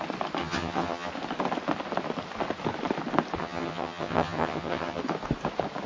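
Rain falling, with many separate drops ticking close by; it cuts off suddenly near the end.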